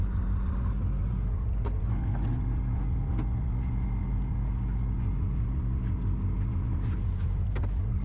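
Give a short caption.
A diesel engine idling with a steady low hum, with a few light clinks and splashes of water as a plate and a pot are rinsed.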